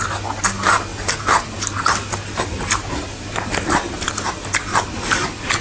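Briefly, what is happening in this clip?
A person chewing and biting mouthfuls of spicy raw salmon salad with fresh vegetables.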